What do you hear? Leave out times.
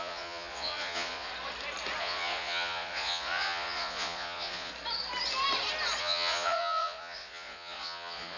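Basketball game sound in a gym: a ball dribbled on the hardwood court and short sharp impacts and squeaks from play, under shouting voices and crowd noise throughout. A steady low hum runs underneath.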